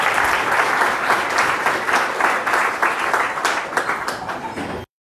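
Audience applauding, many hands clapping at once, until the sound cuts off abruptly near the end.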